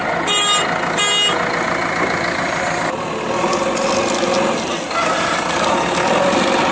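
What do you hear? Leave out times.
Backhoe loader engine sound running steadily.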